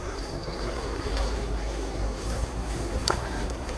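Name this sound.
bird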